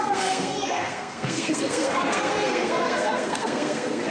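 Indistinct chatter of many voices, children's among them, in a large hall.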